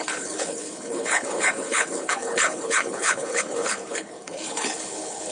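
Spoon scraping the bottom of a kadhai in quick strokes, about three a second, as semolina and gram flour roast in ghee for halwa, turned light golden. The strokes thin out near the end.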